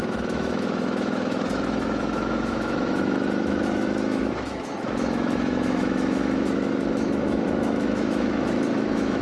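Motorcycle engine pulling hard under acceleration, its pitch climbing steadily; about four and a half seconds in it drops away for a moment at an upshift, then climbs again in the next gear, over wind noise.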